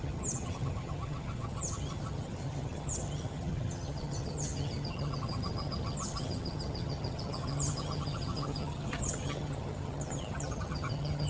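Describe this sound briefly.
Birds calling.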